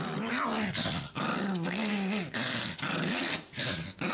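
Small papillon dog growling in excited play, a run of five or six short, wavering growls one after another.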